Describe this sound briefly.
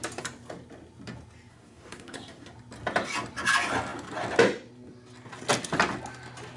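Irregular metallic clanks, clicks and knocks of a radiator being worked loose and lifted out of an engine bay, with a low hum coming and going underneath.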